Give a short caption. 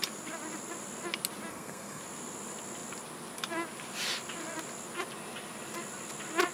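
Insects calling.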